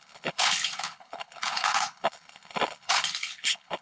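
Hot Wheels Blaster Rig toy truck launching die-cast cars: three sharp snaps, about a second apart, each trailing off in a brief rattle.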